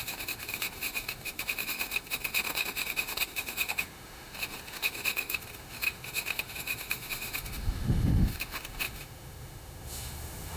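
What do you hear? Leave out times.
A sea urchin's spines being scrubbed and scraped off with a small hand-held tool: a long run of rapid, scratchy strokes.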